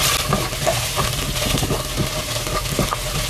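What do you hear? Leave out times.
Chopped onion and minced garlic sizzling softly in oil in a granite-coated pot while a plastic spatula stirs and scrapes them.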